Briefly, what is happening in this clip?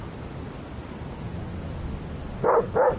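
Groenendael Belgian Shepherd dog barking.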